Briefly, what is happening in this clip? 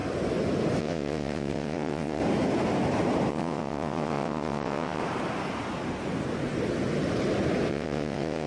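Ocean waves washing on a shore: a steady surf noise that rises and falls in slow swells, three in all.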